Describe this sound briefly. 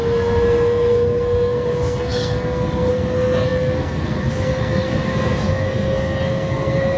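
Stadler FLIRT electric multiple unit (SAD ETR 170) under way: the traction drive's whine rises slowly and steadily in pitch as the train gathers speed, over a steady rolling rumble of wheels on rail.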